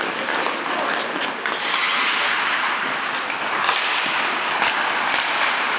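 Ice hockey in play: skates scraping the ice in a steady hiss, with several sharp clacks of sticks and puck, the loudest about four seconds in.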